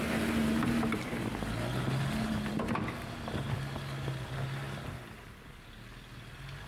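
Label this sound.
jeep engine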